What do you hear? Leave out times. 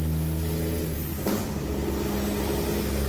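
Straight-piped Detroit Series 60 14-litre diesel of a 2006 Western Star semi truck running steadily under way, with a loud exhaust heard from inside the cab.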